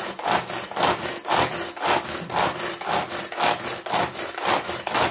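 Hand-pulled string vegetable chopper whirring in quick, even strokes, about two a second, as its cord is yanked repeatedly to spin the blades inside the plastic bowl and chop vegetables.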